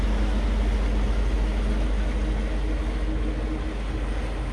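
Sailing catamaran's engines running at low speed while closing on an anchorage: a steady low rumble with a faint hum.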